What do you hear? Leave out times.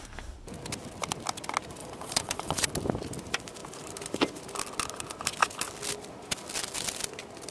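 Cardboard and plastic packing being pulled off stacked wheel-and-tyre sets: scattered crinkling, tearing and light clicks and knocks.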